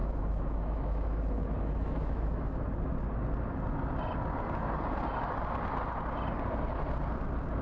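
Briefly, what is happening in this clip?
Car interior road noise while driving on a highway.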